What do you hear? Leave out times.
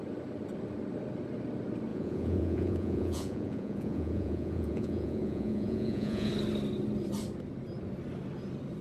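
Twin-turbo diesel truck engine running under way, heard inside the cab, its note rising and falling with the throttle. Several brief, sharp hiss-like sounds cut in now and then, about seven of them.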